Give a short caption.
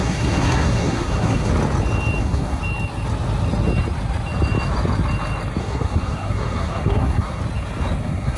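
Heavy sand-hauling truck's diesel engine running with a steady low rumble.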